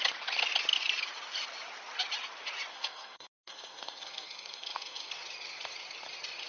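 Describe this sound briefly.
Radio-controlled scale pickup truck's motor and gears whining as it drives.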